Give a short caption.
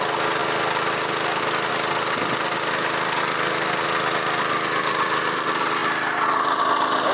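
Small engine of a Honda motor pump running steadily as it drives the sprayer, with the Agria 1900 two-wheel tractor's engine alongside.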